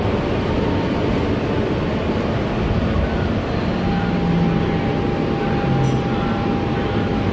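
Steady background noise inside an R160B Siemens subway car standing at a station platform. A thin steady tone comes in about halfway through.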